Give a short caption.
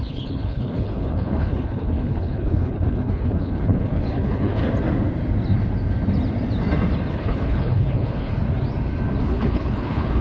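Steady low rumble of traffic and street noise.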